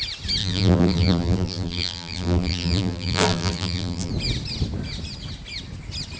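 Water sloshing and splashing as Asian elephants wade through a shallow pond, loudest about half a second in, with a sharp splash just under three and a half seconds in. Birds chirp constantly over it in quick, repeated calls.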